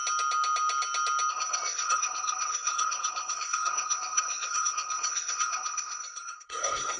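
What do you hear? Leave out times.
A passing electric train's rumble and clicks fading away.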